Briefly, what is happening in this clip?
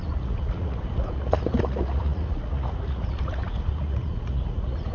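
Steady wind noise on the microphone over sea water washing against shoreline rocks, with a few brief clicks.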